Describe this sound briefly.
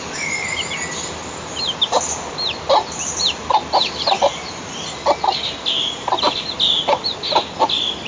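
Young chickens peeping over and over, short high notes falling in pitch, mixed with short lower clucking notes.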